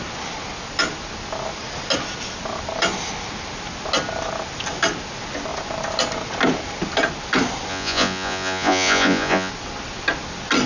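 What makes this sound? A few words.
grandfather clock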